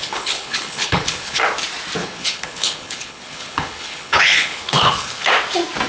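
A crawling baby's short breathy grunts and little vocal noises, coming in irregular bursts, with a few light knocks of hands on the hardwood floor.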